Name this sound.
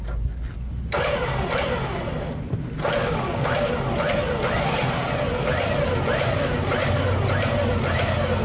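winch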